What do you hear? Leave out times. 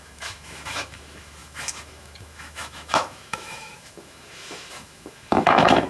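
A knife slicing through a tomato and knocking against a wooden cutting board, in separate groups of short knocks and scrapes.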